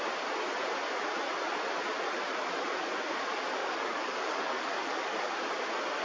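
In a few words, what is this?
river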